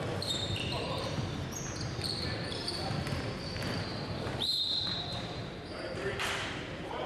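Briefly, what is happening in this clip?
Pickup basketball game on a hardwood court: the ball bouncing and thudding on the floor amid players' indistinct shouts and talk, echoing in a large gym.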